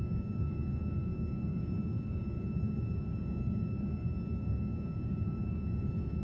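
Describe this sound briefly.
Steady in-flight cabin noise of an RAF Voyager jet tanker: a loud, even low rumble from the engines and airflow, with a thin steady whine above it.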